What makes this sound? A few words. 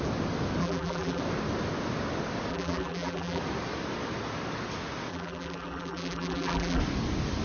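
ocean waves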